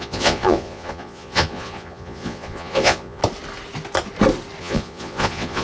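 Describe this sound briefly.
Foam-ball slime being squished and worked by hand, making irregular crackling clicks and pops.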